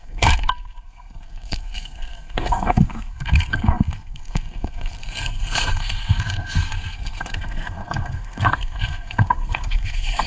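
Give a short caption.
Underwater sound as a diver spearfishing for cuttlefish moves through the water: muffled gurgling and sloshing, with a few sharp clicks or knocks.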